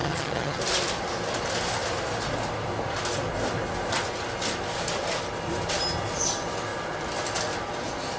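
Cab of a Tokyu Oimachi Line commuter train moving slowly along a platform: a steady low rumble with scattered sharp clicks and ticks. A brief high chirp comes a little after six seconds in.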